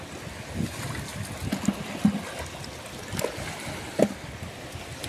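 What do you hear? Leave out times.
Steady wash of wind and shallow water at a pebbly shoreline, with a few soft knocks and wet slaps as fresh-caught fish are handled on the wet stones.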